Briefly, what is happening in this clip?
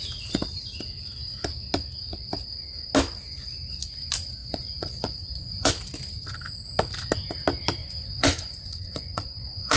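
Tetrao Panus hatchet chopping small dry branches against a log.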